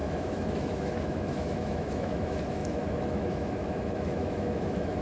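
Steady low rumbling background noise, even in level, with no distinct events.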